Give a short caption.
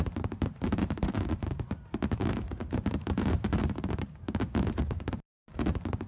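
Fireworks display: a dense, continuous barrage of bangs and crackles.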